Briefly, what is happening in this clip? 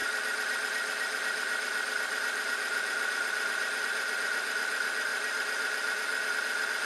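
Oil-film friction testing machine running under load: its electric motor drives a rotating steel part against a steel test sample in an oil cup, giving a steady, loud, high-pitched metal-on-metal squeal with one strong tone.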